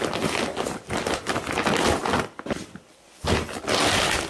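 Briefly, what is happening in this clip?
Clear plastic IKEA PÄRKLA storage case rustling and crinkling as a duvet is pushed and pressed down into it, with soft thunks, in irregular bursts with short pauses.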